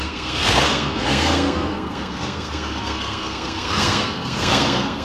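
Straight-piped 1930s pre-war car engine, running with no silencer and blipped on the throttle again and again, each rev swelling louder over a steady low rumble.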